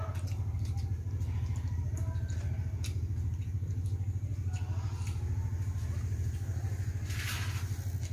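A steady low rumble like a motor running, with faint scattered clicks and a brief hiss about seven seconds in.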